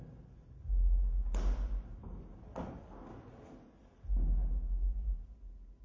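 Two heavy, booming thuds about three seconds apart, each lasting about a second, with two sharper knocks between them.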